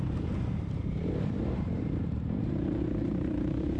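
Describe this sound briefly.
KTM 450 SX-F single-cylinder four-stroke motocross engine, loud and continuous, revving up and falling back over and over as the bike is ridden.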